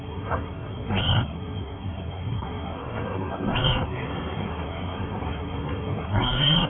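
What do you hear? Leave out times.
Geese and other waterfowl calling.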